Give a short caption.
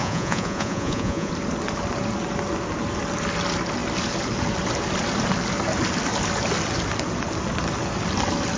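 Jetfoil fast ferry running foilborne past at speed.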